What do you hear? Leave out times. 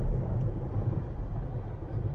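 Low, rolling rumble of aerial fireworks shell bursts echoing back, with no sharp bang of its own.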